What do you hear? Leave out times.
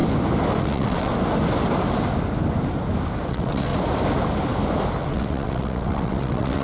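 Wind on the microphone, a steady low rush, with waves washing on the water.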